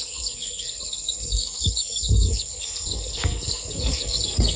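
Domestic chicken chicks peeping continuously, a rapid stream of short, high, falling peeps. A few soft low thumps come around the middle and near the end.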